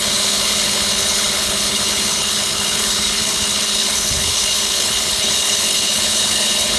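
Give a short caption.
Several radio-controlled model helicopters with smoking nitro engines running together as a high whine.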